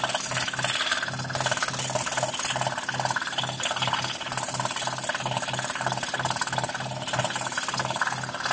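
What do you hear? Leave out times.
Scroll saw running, its fine blade reciprocating and cutting intricate fretwork in thin plywood: a steady motor hum under a rasping cutting noise that swells and eases as the piece is fed and turned.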